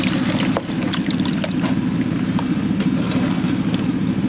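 A gold dredge's engine running steadily with a low, even drone, over which water sloshes and splashes as a plastic gold pan of concentrate is swirled and dipped in a tub.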